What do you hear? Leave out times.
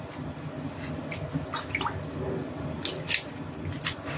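Raw shrimp being peeled by hand over a basin of water: irregular sharp clicks and crackles of shells snapping and pulling off.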